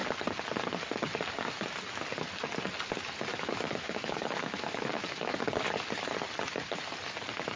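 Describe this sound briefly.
Heavy rain falling, with a dense, steady crackle of drops striking a nearby surface.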